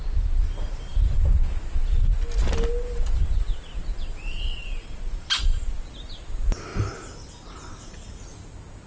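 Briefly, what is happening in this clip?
Birds calling outdoors.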